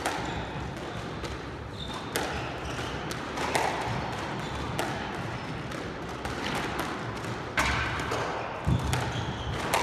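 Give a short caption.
Squash rally: irregular, sharp smacks of the ball off rackets and the court walls, with brief high sneaker squeaks on the hardwood floor.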